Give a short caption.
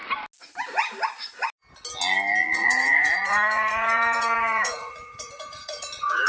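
Cows mooing in two long calls while cowbells clank.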